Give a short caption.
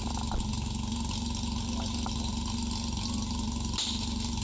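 Portable fire-pump engine running at a steady idle.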